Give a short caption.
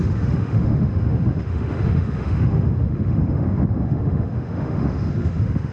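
Steady road and engine noise with wind rumble from a petrol vehicle on the move.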